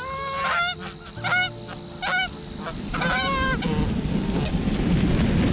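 Canada geese honking as the flock comes in to land: about five spaced honks in the first four seconds, each with a breaking, upturned pitch, over a steady high tone that stops about four seconds in. A rush of noise builds over the last two seconds.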